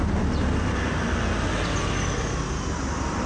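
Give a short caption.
Motorcycle engine running.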